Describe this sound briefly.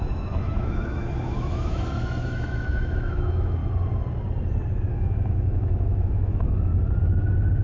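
Distant emergency-vehicle siren. It opens with a quick run of short repeated pulses.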